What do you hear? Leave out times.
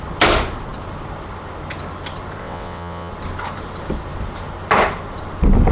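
Eggs being cracked by tapping them against the rim of a bowl.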